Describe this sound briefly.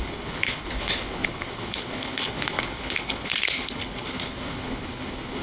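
Handling noise of a coiled black USB cable and its paper wrap being taken out of a phone's cardboard box and turned in the hands: scattered rustles and light clicks.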